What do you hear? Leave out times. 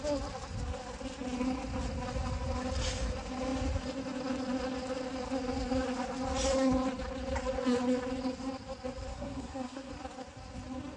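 Honeybees buzzing as they forage in a flower, a low wingbeat hum that swells and fades as individual bees fly close by.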